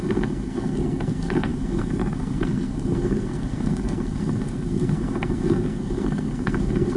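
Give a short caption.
A steady low whirr throughout.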